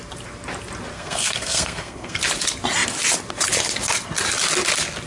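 Irregular crinkling and crunching from Snyder's of Hanover Hot Buffalo Wing pretzel pieces and their snack bag, starting about a second in as a rapid run of short crackly clicks.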